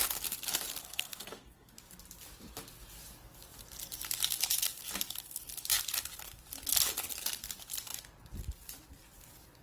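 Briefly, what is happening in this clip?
Trading-card pack wrappers being torn open and crinkled by hand, in repeated irregular bursts with short pauses between.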